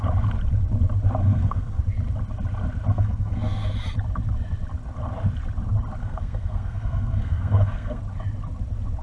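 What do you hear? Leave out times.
Sea water lapping and rushing along a plastic kayak hull as the kayak is towed sideways through the chop by a hooked marlin, over a steady low rumble.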